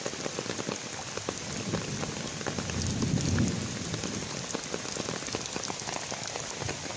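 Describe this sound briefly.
Steady rain falling on wet pavement and puddles, a dense patter of many small drops.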